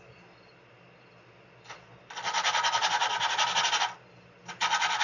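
A Tecumseh flathead engine's valve being lapped into its seat, the suction-cup stick spun back and forth between the palms. The valve grinding compound makes a gritty, rasping scrape between valve and seat. About two seconds in come two bouts of loud grinding with a short pause between them, coarse because the compound is still cutting and the seat is not yet lapped smooth.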